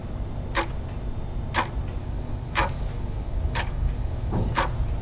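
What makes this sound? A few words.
clock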